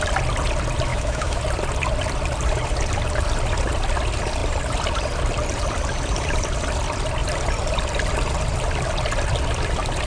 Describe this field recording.
The river "Malaise", in the woods called Bois des Rêves. Two doves talking, planes and a quiet river.